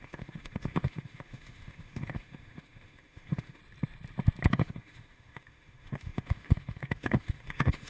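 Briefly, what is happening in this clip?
Norco downhill mountain bike rattling and clattering over a rough, rocky trail at speed, with irregular knocks from rocks and bumps and surging wind rumble on the microphone.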